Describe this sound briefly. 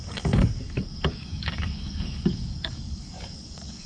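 A steady high insect drone, with a series of sharp knocks and clicks over it.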